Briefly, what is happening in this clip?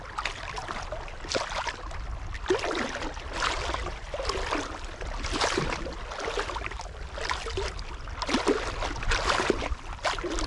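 Water splashing and sloshing in quick, irregular surges, over a low steady rumble.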